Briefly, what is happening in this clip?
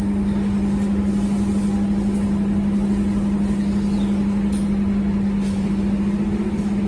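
Interior noise of a Scania K230UB city bus under way, with its five-cylinder diesel engine and low road rumble running steadily.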